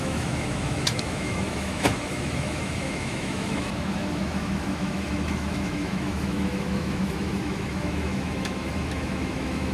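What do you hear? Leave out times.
Steady airliner cabin noise inside a Boeing 777-300ER.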